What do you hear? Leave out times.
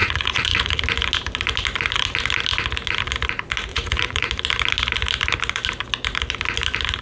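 Continuous fast typing on a 60% aluminium mechanical keyboard with lubed Gateron Ink Black V1 linear switches on a leaf-spring aluminium plate, GMK ABS keycaps and a shelf-liner-damped case: dense keystroke clacks.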